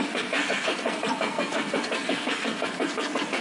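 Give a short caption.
Snack food extrusion line machinery running.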